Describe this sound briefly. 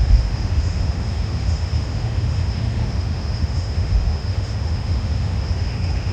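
A steady, high-pitched insect trill over a low wind rumble on the microphone.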